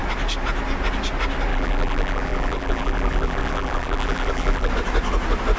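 A man's wordless vocalising, sound poetry made of breath and voice, over a steady low rumble.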